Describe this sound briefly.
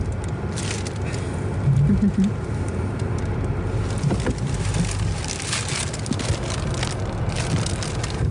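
Steady low engine and road hum heard inside a Mercedes-Benz car's cabin, with scattered short clicks and rustles over it.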